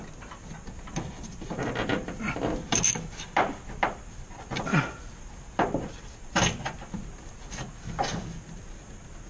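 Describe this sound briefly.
Irregular metallic clinks and knocks of hand tools and metal fittings being handled, about a dozen sharp strikes at uneven intervals.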